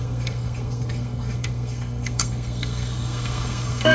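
Howard Miller 'Jennison' triple-chime wall clock ticking about twice a second, with one sharper click midway. About four seconds in, its chime rods strike the first ringing notes of the quarter-hour chime.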